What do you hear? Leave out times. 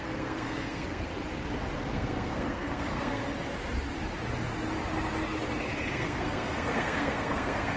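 Electric commuter train running past on the tracks below.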